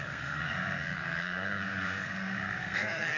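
Several motocross dirt bikes racing around a dirt track, their engines overlapping and rising and falling in pitch as the riders work the throttle.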